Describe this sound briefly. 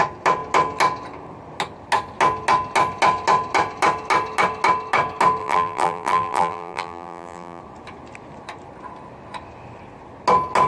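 Hammer blows on steel at a truck's rear wheel hub, tightening the outer spindle nut.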